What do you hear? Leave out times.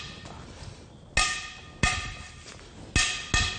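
Cylinder head bolts on an aluminium VQ35HR head being broken loose with a breaker bar.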